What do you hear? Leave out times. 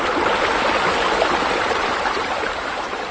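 A water wall pouring into a pool with a steady rush of falling, splashing water.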